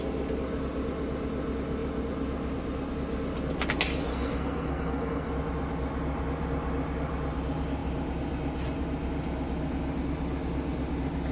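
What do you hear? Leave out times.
Steady low drone of a tanker's engine and shipboard machinery, heard on board while the ship is under way. A few brief clicks sound over it.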